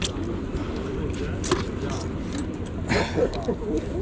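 Background voices of people talking, faint against a steady low hum, with a few short sharp knocks, the strongest near the end.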